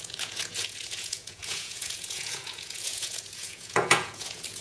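Thin plastic wrapping crinkling and crackling as a phone charger's mains plug is unwrapped by hand, with a louder crackle a little past halfway.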